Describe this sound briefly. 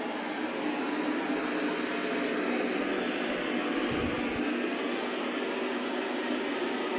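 Steady hiss and buzz of static from the speaker of a 1978 Zenith Chromacolor II portable colour TV on an empty channel.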